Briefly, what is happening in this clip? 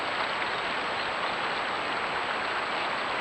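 Water trickling steadily through a beaver dam of stacked sticks, a faint even rush of water.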